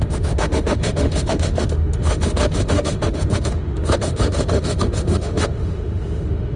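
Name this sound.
scratch-off ticket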